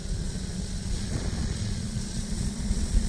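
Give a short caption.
Motorcycle engine running steadily under wind rush on the microphone.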